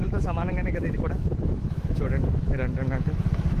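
Steady low rumble of wind and road noise from riding along a road, with a person's voice over it near the start and again about two to three seconds in.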